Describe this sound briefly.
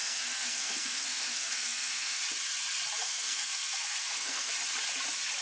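Cut seaweed (miyeok) sizzling steadily as it is stir-fried in sesame oil in a stainless steel pot.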